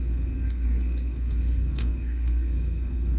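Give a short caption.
A steady low rumble of background hum, with a few faint light clicks from handling a lip-gloss bottle and drawing its cap-and-wand applicator out.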